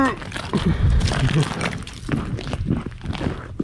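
A held voice tails off in the first moment, then scattered light crunches and knocks of boots walking on the ice.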